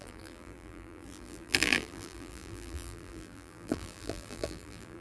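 Light handling noises close to the microphone: a short rustling scrape about two seconds in, then three small clicks, as small makeup items are handled.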